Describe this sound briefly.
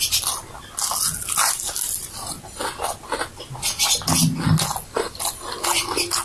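Close-miked chewing: irregular crunches and wet mouth clicks as a person eats rice and a fried fritter by hand.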